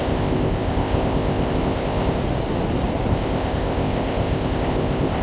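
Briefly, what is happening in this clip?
Steady, loud rush of wind over a wing-mounted camera on a Schweizer 2-33 glider, from the airflow as the glider rolls along the grass and climbs away on takeoff.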